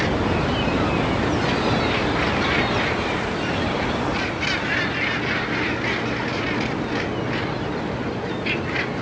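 A large flock of gulls calling, many short overlapping cries at once, over a steady background rush.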